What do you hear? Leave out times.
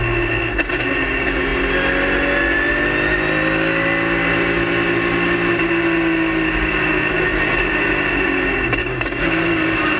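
Race car engine heard from inside the cockpit, pulling up through the revs on the straights and falling away under braking, over and over, with a steady high whine throughout.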